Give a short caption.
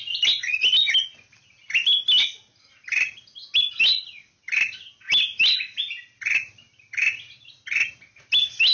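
A noisy chorus of ruby-throated bulbuls (kutilang emas) giving quick, chattering chirps in rapid overlapping series. This is a lure (pikat) recording used to draw wild birds down.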